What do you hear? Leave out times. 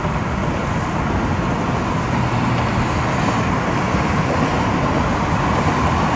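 Steady road traffic noise, with cars passing in a continuous wash that swells and eases a little.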